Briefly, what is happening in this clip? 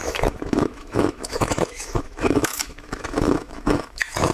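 Hard clear ice being bitten and chewed close to a clip-on microphone.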